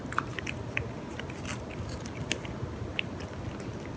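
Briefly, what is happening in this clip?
Two Ragdoll cats licking a lickable paste treat from a squeeze tube.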